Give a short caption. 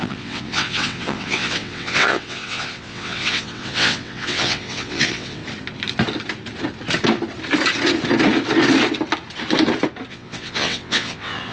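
Steel trowel scraping and packing sand-and-cement mortar into the awkward top joint of a brick wall under steel cladding: an irregular run of short scrapes and clicks.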